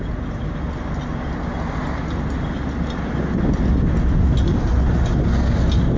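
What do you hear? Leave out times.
Steady low rumble of idling engines and traffic around a car stopped in a queue at a traffic light, with faint scattered ticks.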